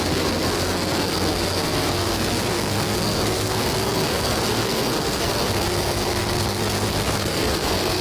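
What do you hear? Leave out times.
Classic racing sidecar's engine running hard at racing speed, a loud continuous roar heard from close to the machine.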